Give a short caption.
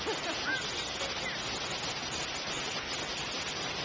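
Waterfall: a steady, even rush of water falling into a plunge pool, unchanging throughout.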